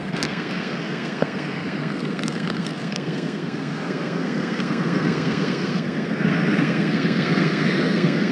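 Waves breaking and washing up a sandy beach, with wind on the microphone, getting louder about six seconds in. A few faint clicks from fishing tackle being handled early on.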